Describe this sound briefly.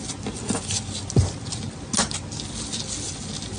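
Hands poking, squeezing and stretching slime: a steady run of small sticky clicks, pops and crackles, with a few louder snaps.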